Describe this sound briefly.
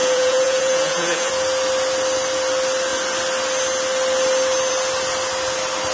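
Flama 1667FL 1600 W water-filter vacuum cleaner switched on.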